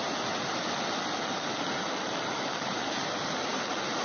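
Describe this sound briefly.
Rain-swollen stream rushing steadily.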